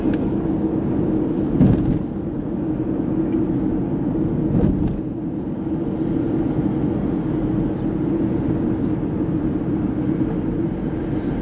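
Steady engine and tyre hum of a car driving on a city road, heard from inside the cabin, with a brief thump about one and a half seconds in.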